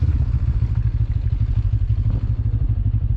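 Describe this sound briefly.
Benelli TRK 702 motorcycle's parallel-twin engine running steadily at low speed, with a few brief clatters along the way.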